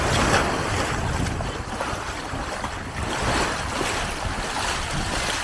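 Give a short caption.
Sea waves washing on the beach, the wash swelling and falling, with wind buffeting the microphone as a steady low rumble.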